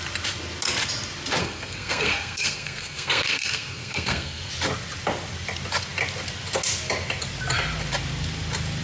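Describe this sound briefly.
Irregular metallic clicks and clinks of hand tools working on a washing machine's underside motor and drive parts.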